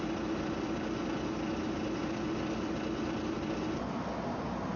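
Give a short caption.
City bus running close by with a steady engine drone.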